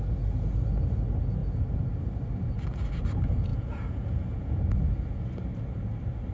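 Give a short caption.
Car cabin noise inside a moving SUV: a steady low road and engine rumble, with a few light clicks.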